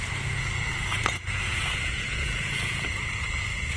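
Steady high-pitched chirring of night insects, with low rustling and handling noise from walking through grass and a single sharp click about a second in.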